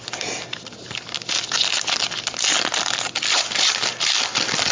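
Foil wrapper of a 2011 Prestige football card pack being torn open and crinkled: a quick run of rips and rustles, loudest in the second half.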